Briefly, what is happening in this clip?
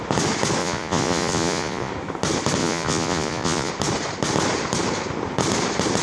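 Aerial fireworks display.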